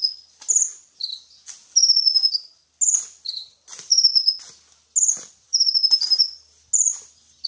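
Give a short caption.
Caged sunbird (the 'kolibri ninja' of Indonesian bird keepers) singing.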